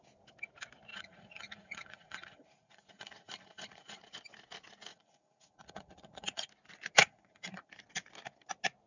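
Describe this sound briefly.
Plastic LEGO Technic parts of a small engine model clicking and rattling under the hands.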